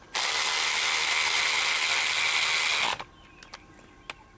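Cordless power driver with a socket extension running down a bolt on an automotive A/C compressor's housing cover. It runs steadily for about three seconds, starting a moment in and stopping abruptly.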